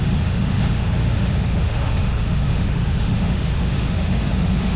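Side-by-side UTV driving along a gravel road, heard from inside its enclosed cab: a loud, steady low rumble of engine and tyres.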